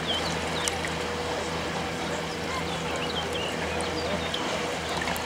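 Shoreline ambience: an even wash of sea noise with a steady low engine hum under it, and faint short high chirps scattered throughout.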